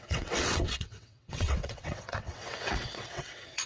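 Packaging being handled: rustling and crinkling of plastic wrap and scraping against a cardboard box in irregular bursts, with one sharp click near the end.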